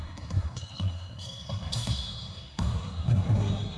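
A basketball is dribbled on a hardwood gym floor in a quick, irregular run of bounces. Sneakers give short, high squeaks on the floor as the players cut.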